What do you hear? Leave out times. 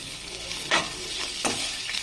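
Mutton chukka frying in a kadai with a steady sizzle, stirred and scraped by a perforated steel spatula.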